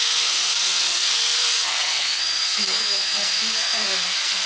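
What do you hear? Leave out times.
Handheld power tool running steadily on metal parts during dismantling, a loud hissing grind.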